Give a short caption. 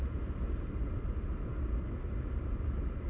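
Steady low rumble of a car driving slowly, heard from inside the cabin: engine and tyre noise.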